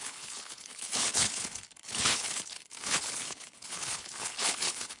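Plastic film and stiff canvas crinkling as a diamond painting canvas is handled, in a series of irregular rustling bursts.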